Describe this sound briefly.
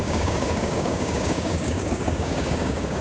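Freight train cars rolling past: a steady rumble of steel wheels on rail, with repeated clickety-clack as the wheels cross rail joints.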